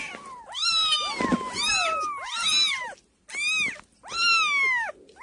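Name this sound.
kitten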